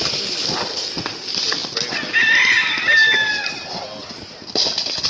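A rooster crows once, a call of about a second and a half that falls in pitch at its end, over a steady high hiss. A few sharp knocks come through as well, the loudest near the end.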